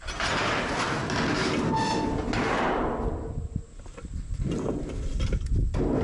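Sheet-metal scrap scraping and clanking as a flat appliance panel is dragged out of a pile of metal junk. About one and a half seconds in there is a brief metallic ring.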